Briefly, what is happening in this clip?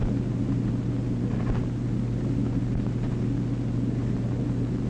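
Old optical film soundtrack noise: a steady low hum and hiss with scattered clicks and pops at irregular intervals.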